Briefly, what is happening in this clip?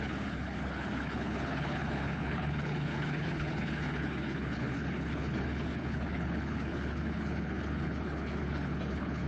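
Tractor diesel engines running steadily under load as they drive sugar beet topping and lifting machinery.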